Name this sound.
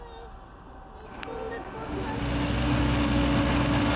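diesel engine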